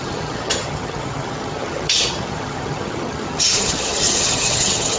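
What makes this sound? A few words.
servo mechanism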